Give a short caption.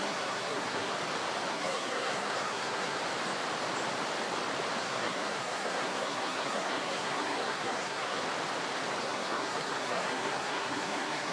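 Mountain stream rushing over rocks: a steady, unbroken rush of white water.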